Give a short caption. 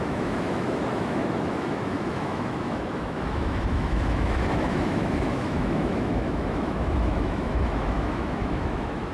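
Sea surf breaking and washing up the shore, swelling and easing with each set of waves. Wind gusts rumble on the microphone a few times.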